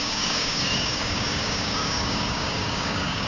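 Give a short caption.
Small ocean surf breaking and washing up a sandy shore.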